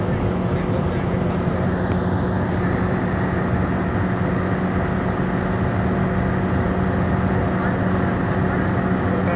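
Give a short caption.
Tata Manza's 1.4-litre Safire 90 four-cylinder petrol engine droning at high revs, near 5,500 rpm, while the car holds about 150–160 km/h close to its top speed. It is heard inside the cabin, mixed with wind and road noise. The pitch stays steady throughout.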